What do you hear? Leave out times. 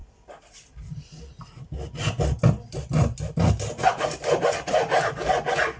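Kitchen knife sawing back and forth through a whole sea bass behind the head on a wooden chopping board: a few strokes early on.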